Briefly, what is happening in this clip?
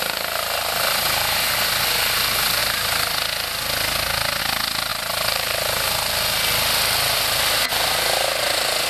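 Eurocopter EC135 helicopter lifting off and climbing away overhead: the loud, steady chop of its main rotor over the running of its twin turbine engines.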